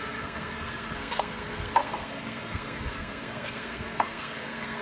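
A few light clinks of metal kitchen utensils and dishes, the sharpest about two seconds in, over a steady low background hum.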